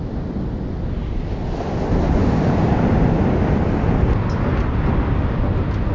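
Ocean surf breaking and washing up a sandy beach, with wind buffeting the microphone. The wash swells louder about two seconds in.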